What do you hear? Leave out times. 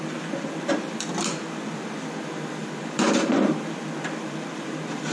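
Hand tools and parts handled on a stainless-steel ultrasonic cleaner housing.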